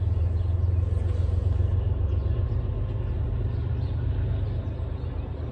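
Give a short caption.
MBTA commuter train departing, pushed by its HSP-46 diesel locomotive.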